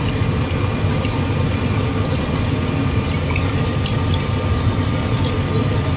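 Beef simmering in a steel pot of dark braising liquid with bay leaves and star anise, bubbling steadily with small scattered pops.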